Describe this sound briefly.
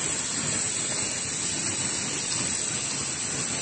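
Steady high-pitched insect drone.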